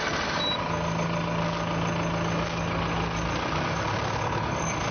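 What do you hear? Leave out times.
Jeep engine running loudly with a steady low hum.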